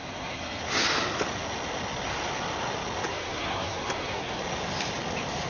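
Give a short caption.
Steady low outdoor background rush.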